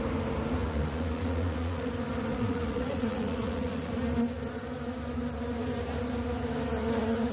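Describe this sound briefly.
Honey bees buzzing around an open hive: a steady hum that swells briefly a few times as bees fly close.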